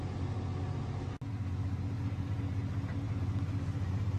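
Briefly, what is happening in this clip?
John Deere tractor's engine running steadily under load, heard from inside the cab, as it pulls a chopper through tall sorghum.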